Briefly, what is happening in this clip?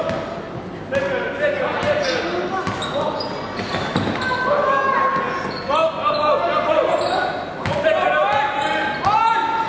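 Sounds of a basketball game in a sports hall: the ball bouncing on the court, with voices of players and spectators calling out over one another and a few sharp knocks in between.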